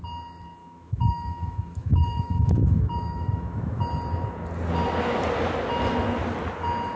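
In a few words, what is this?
crossing bell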